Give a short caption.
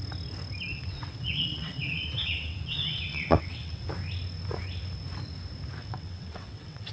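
Footsteps on the leaf-littered forest floor.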